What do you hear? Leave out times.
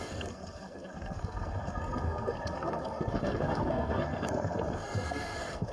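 Underwater breathing through a scuba regulator.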